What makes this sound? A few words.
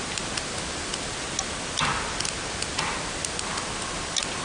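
Morse key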